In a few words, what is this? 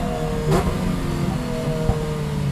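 race car engine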